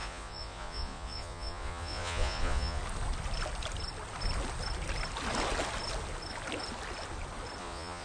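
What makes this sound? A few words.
water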